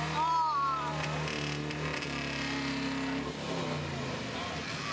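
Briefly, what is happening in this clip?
Mud-bog truck engines revving hard through a mud pit, the pitch rising and falling.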